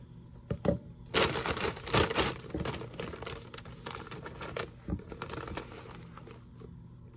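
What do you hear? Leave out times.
Clear plastic cereal-bag liner crinkling and rustling in bursts as it is handled, with scattered sharp clicks and knocks.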